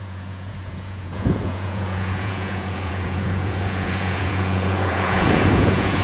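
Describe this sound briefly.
Case IH CVX 1195 tractor engine running under load with its disc mowers cutting grass, a steady engine hum under a rushing noise. It grows louder as the tractor approaches and is loudest as it passes close by.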